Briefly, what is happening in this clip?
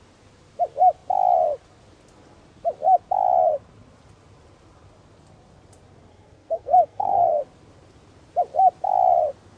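Spotted dove cooing.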